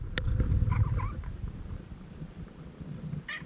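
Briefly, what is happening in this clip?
Domestic cat making a few short, soft chirping calls, amid scattered clicks and low rustling.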